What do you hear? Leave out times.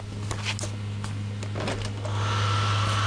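Septic pump running steadily as the settling basin is pumped out.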